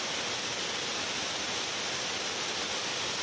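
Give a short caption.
Waterfall pouring down a steep rock face into a pool: a steady, even rush of falling water.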